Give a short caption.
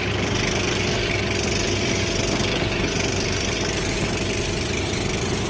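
Motor engine running steadily at a constant speed.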